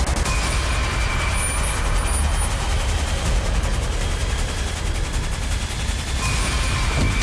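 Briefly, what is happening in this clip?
A loud, steady low rumble under a dense rushing noise.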